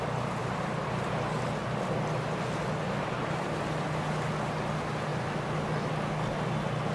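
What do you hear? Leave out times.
Boat engine running steadily, with water rushing and wind on the microphone.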